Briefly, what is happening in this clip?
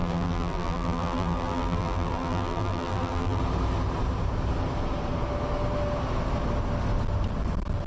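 Gardner 6LXB six-cylinder diesel of a Leyland Olympian double-decker heard from inside the lower deck.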